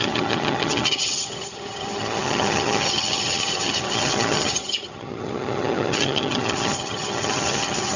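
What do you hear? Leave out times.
Metal lathe cutting hardened bearing steel with a chipped indexable insert: a harsh scraping cut over the lathe's steady running hum.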